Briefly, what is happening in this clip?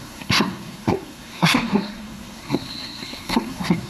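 A man's short, sharp cough-like vocal bursts, about ten at irregular intervals, several dropping in pitch. These are typical of the vocal tics of Tourette's syndrome.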